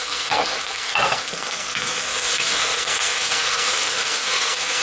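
Beef, with its juices, sizzling in a hot wok as it is stirred with a metal wok spatula. A few sharp clinks of the spatula on the wok come in the first two seconds, and the sizzle grows louder from about two seconds in.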